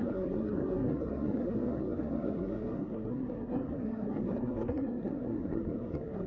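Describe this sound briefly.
Honda SH 350 scooter's single-cylinder engine heard from the saddle, holding a steady drone at cruising speed.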